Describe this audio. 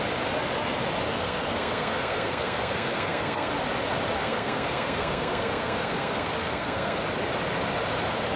Sound effects > Human sounds and actions
Trevi Fountain Rome2022
Recording made in front of Rome's Trevi Fountain in mid-morning with few people around.
fountain, Rome, Trevi